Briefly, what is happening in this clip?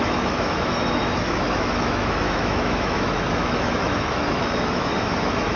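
Steady, loud rushing roar of ventilation and cooling machinery in a particle-detector hall, with a few faint steady hums and whines over the noise.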